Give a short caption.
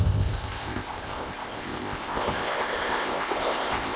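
Bow wave rushing and splashing along a sailboat's hull as it moves through calm sea.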